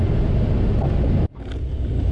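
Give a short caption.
Light single-engine airplane's piston engine and propeller droning steadily in the cabin on final approach and through the landing.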